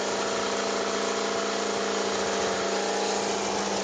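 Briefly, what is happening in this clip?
Mercedes-Benz W196 Grand Prix car's 2.5-litre straight-eight engine idling steadily while it warms up.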